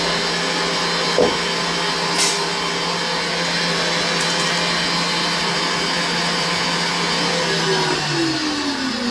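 Electric stand mixer with a whisk attachment running steadily, whipping egg whites toward stiff peaks, with a couple of brief knocks early on. Near the end the motor's pitch drops as it slows.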